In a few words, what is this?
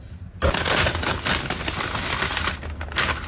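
baking paper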